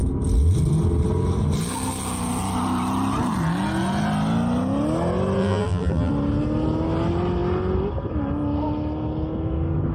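Cadillac CTS-V V8 and a Ford Mustang launching side by side in a drag race, engines revving hard. Their pitch climbs through the gears, dropping sharply at each of about three shifts.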